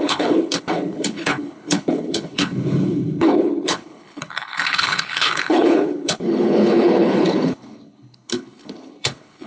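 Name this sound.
magnetic balls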